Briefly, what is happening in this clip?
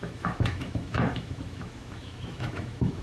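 Plastic housing parts of a Jon Cutter G5800 chainsaw being handled and pressed into place: irregular clicks, taps and knocks.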